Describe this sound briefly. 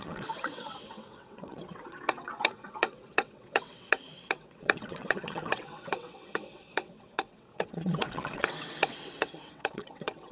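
Scuba diver breathing through a regulator underwater.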